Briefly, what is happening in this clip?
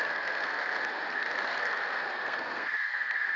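Mountain bike rolling fast down a loose gravel track: continuous tyre noise on the gravel.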